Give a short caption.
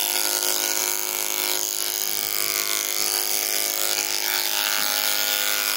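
Electric horse clipper running quietly and steadily as its blade cuts through the short hair on a horse's jaw.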